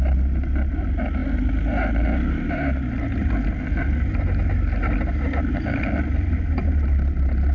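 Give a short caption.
ATV engine running as the quad rides a dirt trail, its pitch rising and falling with the throttle several times, over a heavy low rumble of wind and vibration on the bike-mounted microphone.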